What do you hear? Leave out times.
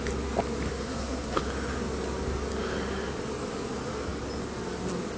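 Honeybees humming steadily at the entrance of their hive as foragers fly in and out, the even buzz of a calm, busy colony.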